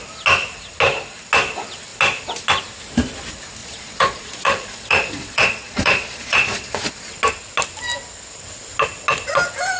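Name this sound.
wood chopping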